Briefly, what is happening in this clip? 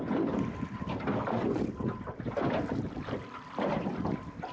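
Small waves slapping irregularly against the aluminium hull of a Stabicraft 1450 boat, with wind buffeting the microphone.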